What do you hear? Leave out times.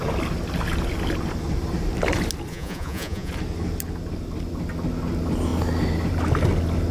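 Spinning reel being cranked to bring in a hooked bass, over a steady low hum.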